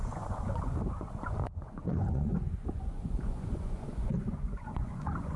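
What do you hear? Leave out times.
Muffled underwater water noise from a snorkeler swimming, heard with the microphone submerged in the lake: a steady low rumbling swish.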